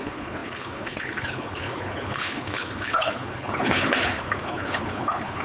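Eggs cooking in a dry pan on the stove, with no oil: a steady crackling sizzle with scattered small clicks and scrapes from stirring.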